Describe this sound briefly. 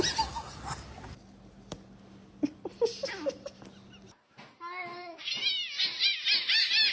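Domestic cats in a quick run of clips: scuffling and knocking noises.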